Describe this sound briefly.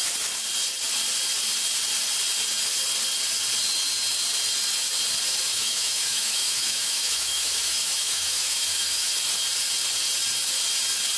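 CNC milling machine's end mill cutting aluminium, profiling a round boss on a plate, under a steady hiss from an air nozzle aimed at the cutter, with a steady high whine.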